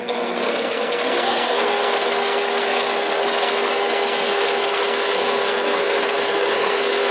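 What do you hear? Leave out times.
A Sherline benchtop milling machine's spindle motor spins up with a steady whine while a twist drill bores into an aluminium block.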